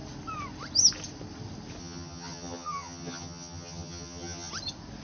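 Baby macaques calling: a few short, high-pitched squeals that slide down in pitch, the loudest about half a second in and fainter ones around two and a half and four and a half seconds in.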